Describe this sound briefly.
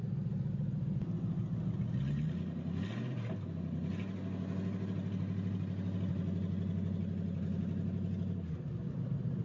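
Dodge D100 pickup's engine running, its pitch climbing and falling several times as it is revved or driven.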